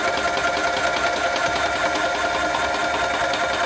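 Graco airless paint sprayer's electric piston pump running steadily while priming: a steady hum with a fast, even chatter.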